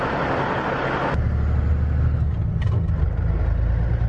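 Semi truck's Caterpillar diesel engine running. About one and a half seconds in, the sound cuts abruptly to a steady, deep rumble heard from inside the cab as the truck drives. The owner says the engine needs a bottom end: rings and bearings.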